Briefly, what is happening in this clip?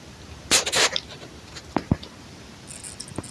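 Baby skunk chewing hard dry food.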